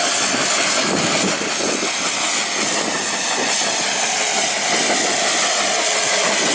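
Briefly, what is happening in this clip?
Narrow-gauge steam locomotive pulling away with its coaches: exhaust chuffs and hissing steam from the open cylinder drain cocks, growing louder as the engine draws close and passes.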